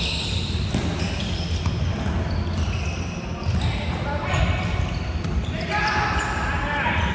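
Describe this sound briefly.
Basketball bouncing on a hardwood gym floor during play.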